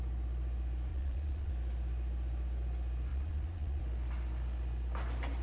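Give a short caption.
Heavy construction machinery engine running steadily with a deep low hum.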